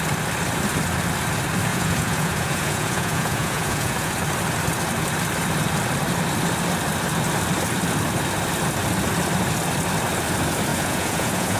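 Kubota DC105X combine harvester running steadily as it cuts ripe rice: its diesel engine and threshing machinery make a continuous, even mechanical noise with a low hum underneath.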